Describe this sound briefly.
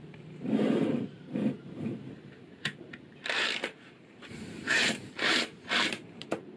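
Small neodymium magnetic balls clicking and clattering as panels of them are snapped together and set down by hand: sharp single clicks mixed with short rattling bursts, a dozen or so at irregular intervals.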